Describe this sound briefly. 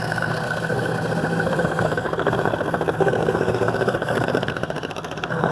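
Scroll saw running and cutting a poplar bowl blank with a walnut strip glued in: a steady motor hum with the sound of the blade in the wood, its level rising and falling a little as the blank is fed.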